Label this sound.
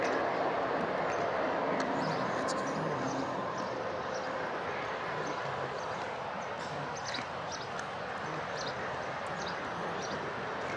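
waterfall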